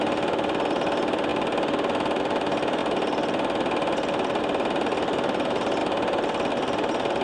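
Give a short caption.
Film projector running, a steady mechanical noise with a faint hum and no change throughout.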